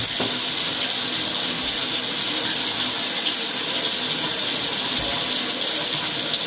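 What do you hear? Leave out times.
Running water: a steady, even hiss, mostly high-pitched, with no breaks.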